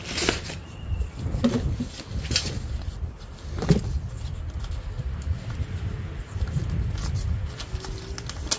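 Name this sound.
plastic bag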